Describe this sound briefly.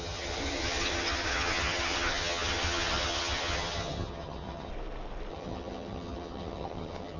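Thin slices of marinated beef sizzling in hot oil in a nonstick pan.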